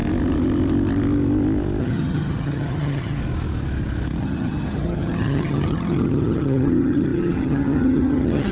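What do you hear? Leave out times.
KTM 250 XC-F dirt bike's four-stroke single-cylinder engine, revved hard and backed off over and over as it is ridden through an off-road course; the pitch climbs and drops in repeated sweeps.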